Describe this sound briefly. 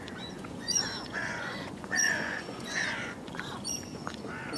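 A flock of birds calling over one another: a steady chatter of short harsh calls.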